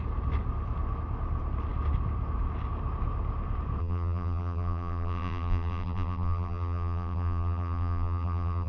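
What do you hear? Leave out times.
Motorboat engine running steadily under way: a low rumble with a steady whine above it, and wind on the microphone.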